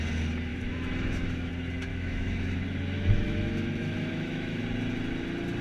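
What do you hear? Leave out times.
The turbodiesel engine of a Skoda Fabia TDI rally car, heard from inside the stripped cabin.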